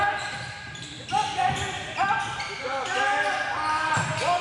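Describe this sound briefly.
A basketball dribbled and bouncing on a hardwood gym floor during live play, mixed with players' calls and shouts that carry through a large gym.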